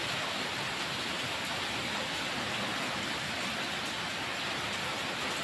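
Heavy typhoon rain and wind through the trees, an even, steady rush of noise.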